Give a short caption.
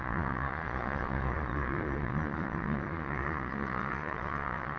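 Steam train going away out of sight, heard as a steady rushing noise with a low rumble.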